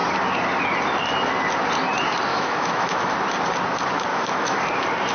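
Two lop rabbits munching fresh dandelion leaves: rapid crisp crunching clicks, about five or six a second.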